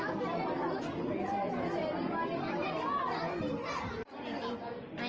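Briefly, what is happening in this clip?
Many children's voices chattering at once, with no single clear speaker.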